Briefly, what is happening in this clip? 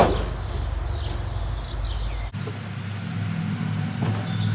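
Sharp clacks and knocks from a folding table being handled at the back of the van.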